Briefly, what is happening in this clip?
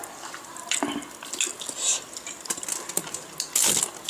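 Fingers scraping and patting a sheet of aluminium foil to pick up the last scattered grains of curry rice.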